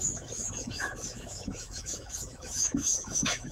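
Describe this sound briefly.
Board eraser rubbing chalk off a chalkboard in quick, repeated wiping strokes, a dry scraping rasp.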